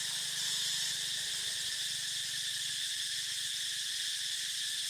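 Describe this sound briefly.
Steady chorus of forest insects: a continuous high-pitched buzz that never breaks or changes.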